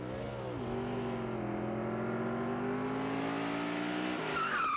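Race car engine running and slowly climbing in pitch, with a quick rev up and back down near the start. About four and a half seconds in the engine drops away and tires squeal.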